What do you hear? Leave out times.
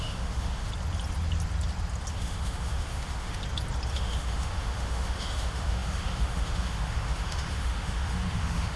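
Steady outdoor background noise through a security camera's microphone: a low rumble and an even hiss, with faint short high chirps scattered throughout.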